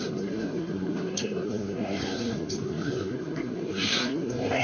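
Steady low room hum, with a few faint clicks and a soft hiss about four seconds in.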